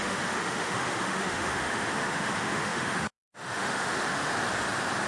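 Steady rushing roar of a torrential downpour and a flooded, swollen stream. It cuts out completely for a moment about two thirds of the way through, then carries on.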